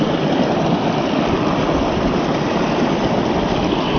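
Small mountain creek rushing over a little cascade close by: a steady wash of running water.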